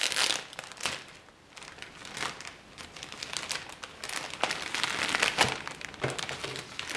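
Clear plastic bag crinkling and crackling in irregular bursts as it is opened and a bundle of hair is pulled out of it.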